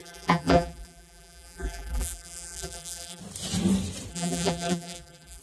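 A sharp wooden knock just under half a second in, then rubbing and knocking of wood as a wooden compartment lid in a camper's furniture is lifted open.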